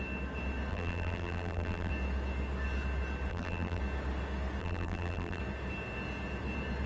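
CN diesel freight locomotives led by an EMD SD70M-2, approaching: a steady low rumble with two thin steady high tones above it.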